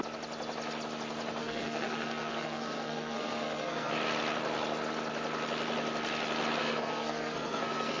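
Helicopter engine and rotor running steadily, with a steady high whine over the noise. The sound shifts abruptly just after the start and again near the end.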